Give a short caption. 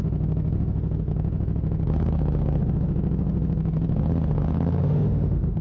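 Motorcycle engine running steadily at an even pitch.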